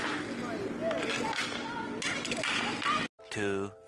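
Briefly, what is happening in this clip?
Roller hockey sticks cracking and tapping as players pass and catch, sharp knocks at irregular intervals.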